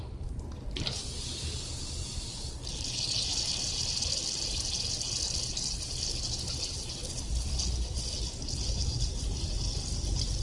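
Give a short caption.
Water spraying from a hose-fed spray wand during a car rinse, a steady hiss.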